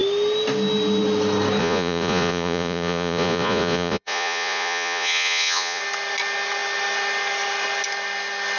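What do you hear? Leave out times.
Bandsaw motor starting up.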